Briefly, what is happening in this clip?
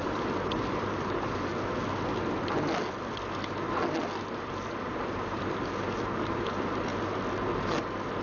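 In-cabin sound of a Mk3 VW Golf GTI 16v on the move.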